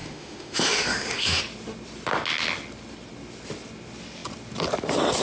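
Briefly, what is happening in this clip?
Hard plastic toy animal figures knocking and scraping on a concrete floor as they are moved: several light, separate clicks spread through.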